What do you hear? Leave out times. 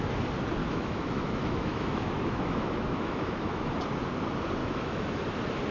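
Ocean surf breaking and washing over the shore, a steady rush of waves and foam, with wind blowing on the microphone.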